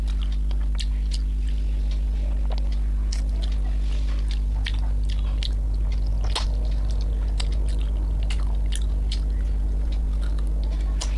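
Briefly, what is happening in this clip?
Close-up chewing and mouth sounds of a person eating rice and mutton curry by hand: scattered small wet clicks and smacks.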